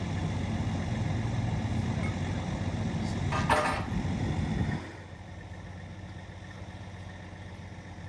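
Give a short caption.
Semi truck's diesel engine idling steadily.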